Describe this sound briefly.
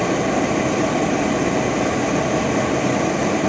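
UPS package truck's engine working hard as it pushes through deep snow, its rear wheels spinning and throwing snow.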